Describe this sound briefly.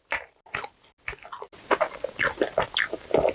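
Close-miked mukbang eating sounds: wet chewing and sharp mouth clicks from eating soft bread and pastry.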